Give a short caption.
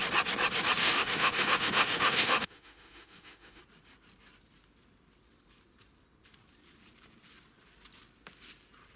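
Hand saw cutting through dead wood in quick, even back-and-forth strokes, in separate bouts.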